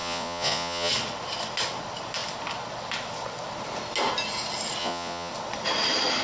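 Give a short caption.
Knife cutting a crumble-topped yeast cake on a wooden board and serving a slice onto a plate: scattered light clicks and taps of the blade on board and plate.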